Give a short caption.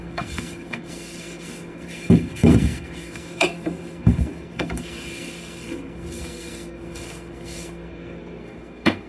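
A damp cloth rubbing and wiping the white plastic inside of a refrigerator, with a few sharp knocks of plastic parts being bumped.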